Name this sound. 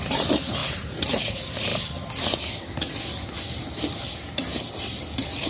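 spatula stirring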